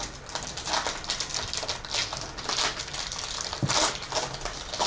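Clear plastic wrapping on a hanger box of trading cards crinkling and tearing as fingers pick and peel it open, in an irregular run of crackles and snaps.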